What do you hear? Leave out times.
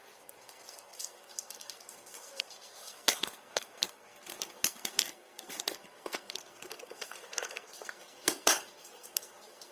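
Dog bowls being handled on the floor: irregular sharp clicks and clinks, some coming in quick clusters.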